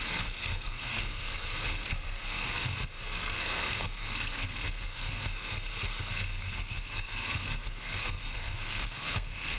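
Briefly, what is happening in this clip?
Offshore powerboat running at speed: a steady engine drone under a loud rush of wind and spray noise over the deck-mounted microphone, with frequent small buffets.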